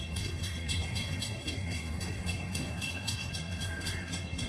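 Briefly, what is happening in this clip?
Railroad crossing bell ringing steadily in rapid, even strokes over a low drone.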